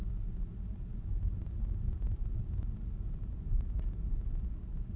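Steady low road and engine rumble of a car driving on a snow-packed road, heard from inside the cabin, with a few faint ticks.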